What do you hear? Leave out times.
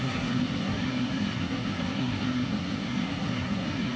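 Racing kart engine running hard at high revs, heard loud and close from an onboard camera, its pitch holding steady.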